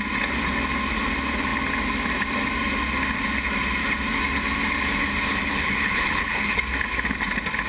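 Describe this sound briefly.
Dune buggy engine running loud and steady while driving over sand, its note rising and falling a few times as the throttle changes.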